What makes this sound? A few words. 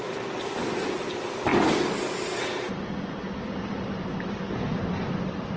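footfalls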